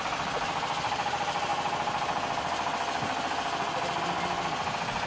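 A motor running steadily with a fast, even rattle, most likely the fishing boat's engine.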